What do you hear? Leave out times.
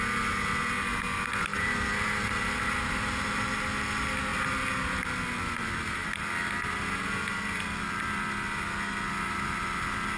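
Ski-Doo snowmobile engine running at trail speed, its pitch easing off and climbing back a few times with the throttle, heard from on board with scattered sharp clicks.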